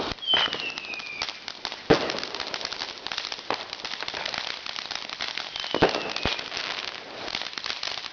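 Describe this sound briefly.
Fireworks going off: crackling from a sparking ground fountain and a string of sharp bangs.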